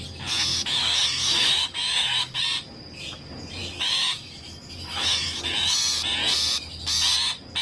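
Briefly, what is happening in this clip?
Long-tailed shrike (pentet) calls from a bird-trapping lure recording: loud, harsh call notes in many short bursts with brief gaps, and some quick warbling phrases between them.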